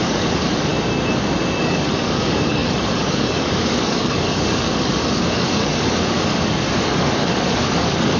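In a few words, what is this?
ambient roar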